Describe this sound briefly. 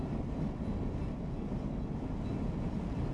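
Steady low road and tyre rumble heard inside a moving car's cabin at highway speed, with faint brief swells as oncoming cars pass.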